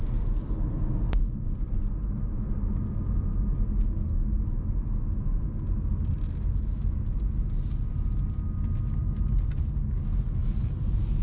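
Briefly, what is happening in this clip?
2024 Renault Symbioz E-Tech Full Hybrid driving on the road, heard from inside the cabin: a steady low rumble of tyres, road and drivetrain.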